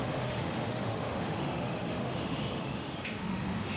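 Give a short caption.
LRT-1 light rail trains running through an elevated station: a steady rumble from the cars.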